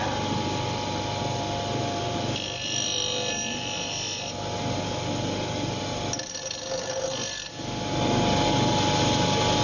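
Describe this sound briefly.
Bench grinder running with an iron hammer head pressed to its abrasive wheel.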